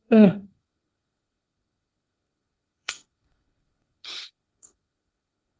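A brief murmured word over a video call, then near silence from the gated call audio, broken by a faint click about two and a half seconds in and a short breathy exhale a second or so later.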